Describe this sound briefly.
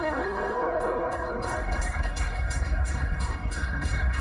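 Grade-crossing bell ringing steadily over the low rumble of an approaching CSX diesel freight train.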